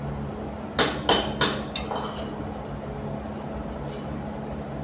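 Metal tapping against metal fittings: three sharp clinks in quick succession about a second in, then a fainter one with a short ring.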